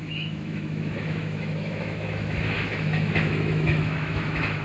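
An engine running steadily nearby, a low hum that swells a little past the middle, with light crackling of dry leaves close by in the second half.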